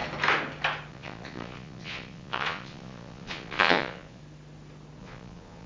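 Footsteps of high heels on a parquet floor together with door knocks, a string of irregular short knocks with the loudest thump about three and a half seconds in. A steady low hum lies underneath.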